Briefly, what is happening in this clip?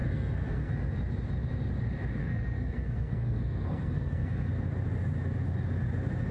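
N700 Series Shinkansen running noise heard from inside the cabin.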